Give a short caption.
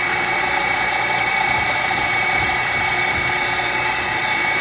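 Surface grinder running with its wheel not cutting: a steady machine whine with a high tone.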